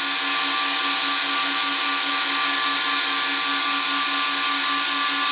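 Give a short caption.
Acer Supra-618 II surface grinder's wheel spindle running steadily: a constant whine with several fixed tones and a hiss, while an aluminum oxide stick is held against the resin-bond diamond wheel to dress down its high sides.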